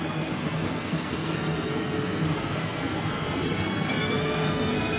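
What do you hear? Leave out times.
KTM ETS Platinum electric multiple unit pulling away from a standstill: a steady electrical hum.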